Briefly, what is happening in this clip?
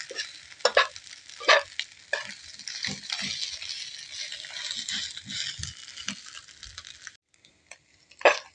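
Fried rice sizzling in a frying pan as it is stirred and tossed with a spatula, the spatula scraping and tapping on the pan again and again.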